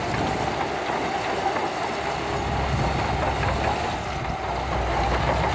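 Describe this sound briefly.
Shantui DH17 crawler bulldozer at work pushing sand: its diesel engine running steadily under load, with the metallic clatter of its steel tracks.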